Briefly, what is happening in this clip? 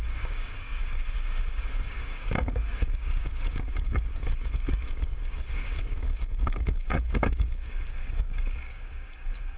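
Mountain bike riding down a dirt singletrack: a steady low rumble of wind buffeting the microphone, with scattered sharp clicks and knocks as the bike rattles over the rough trail.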